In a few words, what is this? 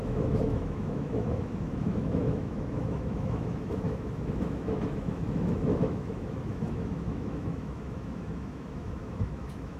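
train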